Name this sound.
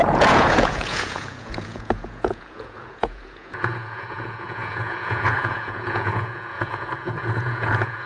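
water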